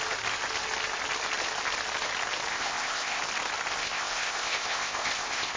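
Studio audience of children and adults applauding, a steady dense clapping.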